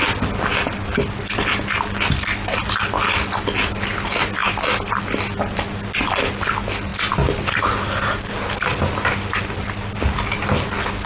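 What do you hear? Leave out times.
A person chewing a mouthful of rice and mutton curry, faint and close to the microphone, with many small crunches and clicks.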